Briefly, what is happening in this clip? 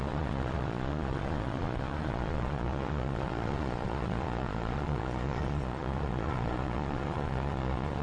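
Steady road noise inside a car's cabin while driving along a highway: a constant low rumble of tyres and engine.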